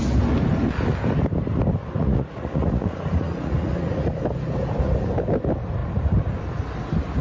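Wind buffeting a handheld camera's microphone while riding a bicycle along a road: a loud, rough, fluctuating rumble, turning into a brighter hiss near the end.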